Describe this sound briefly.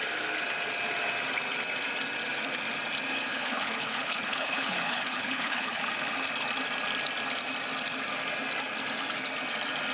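Steady rushing of moving pond water with a constant mechanical whine, typical of a pond pump and water flow heard through a submerged microphone.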